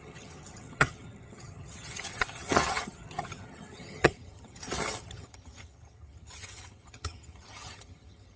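Coconut being husked on an upright iron husking spike: rough ripping bursts as the fibrous husk is levered and torn off the nut, with two sharp knocks in the first half.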